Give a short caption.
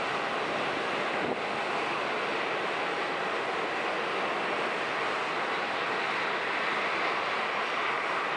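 Steady rushing roar of jet airliner engines running on an airport apron.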